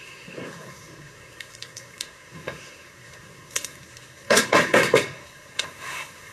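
Wooden spoon stirring thick rice and milk in a metal cooking pot: soft wet squelches, then, a little past halfway, a quick run of sharp knocks and scrapes as the spoon hits the pot's side, with one more knock just after.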